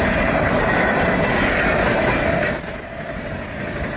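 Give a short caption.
Union Pacific freight train of coal cars rolling past at close range, its steel wheels rumbling and clattering over the rails, with a steady high ringing tone over the noise.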